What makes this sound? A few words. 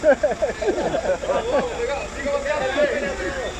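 crowd chatter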